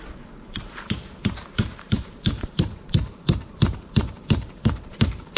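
A tent peg being hammered into the ground with a small hand tool: about fifteen sharp, evenly spaced blows, roughly three a second, starting just under a second in.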